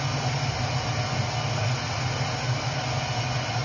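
Steady background room noise: an even hiss with a low hum underneath, unchanging throughout.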